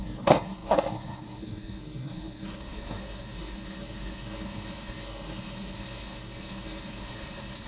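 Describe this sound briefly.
A spoon stirs chopped vegetables and spices in a stainless steel bowl, with a few sharp metal clinks.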